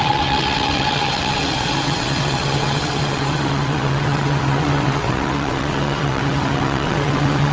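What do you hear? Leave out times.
Hanoi Metro Line 2A electric trains at a station: one pulling out and another rolling in.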